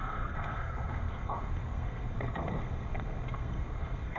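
Muriatic acid pouring from a plastic jug into a small glass bottle, a thin pitched trickle in the first second. A few handling knocks follow, the loudest near the end, over a steady low wind rumble on the microphone.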